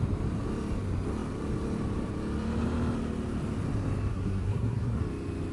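Yamaha Ténéré adventure motorcycle's engine running steadily under way on a dirt track, with a low rumble.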